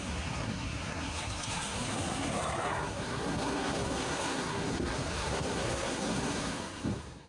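Wind buffeting the microphone over the wash of sea water past a moving boat, with a stronger rush about two and a half seconds in; the sound fades out shortly before the end.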